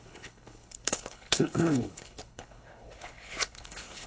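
Clear plastic shrink wrap being torn and crinkled off a trading-card box, in scattered sharp crackles. A throat clear comes in about halfway through.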